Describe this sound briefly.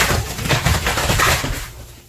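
Two dogs play-fighting.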